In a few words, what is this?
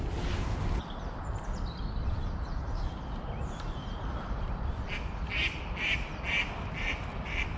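duck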